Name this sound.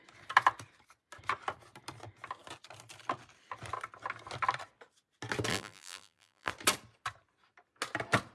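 die-cutting machine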